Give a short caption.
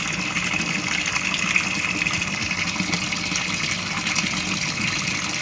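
Steady splashing and bubbling of water pouring into a fish tank from an inflow pipe.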